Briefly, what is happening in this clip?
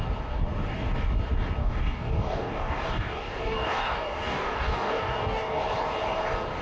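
Bombardier Global 7500 business jet's two GE Passport turbofans running at taxi power as the jet rolls past: a steady rushing roar with a high, steady whine over it.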